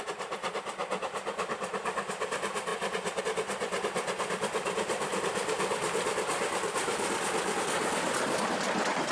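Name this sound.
steam train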